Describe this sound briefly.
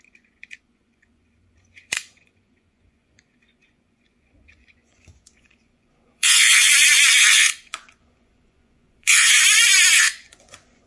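Hardy Bouglé fly reel's click-pawl check buzzing as the spool is spun by hand.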